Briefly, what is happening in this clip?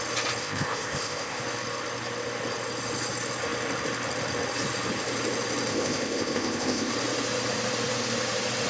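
Metal lathe running with its spindle turning a round metal part while a tool in the tool post takes a cut at the bore: a steady machine hum.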